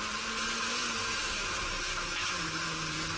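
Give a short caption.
Autocross race car's engine heard from inside the cabin at speed on a dirt track.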